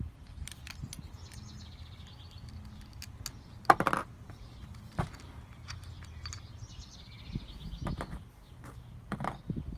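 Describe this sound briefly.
Handling of a geared tripod head and a metal quick-release plate on a tabletop: scattered clicks and knocks.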